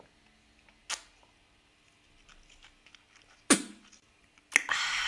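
Drinking from a glass bottle: quiet swallows and small clicks of lips and glass, two short sharp sounds, then a loud breathy sound lasting about a second near the end.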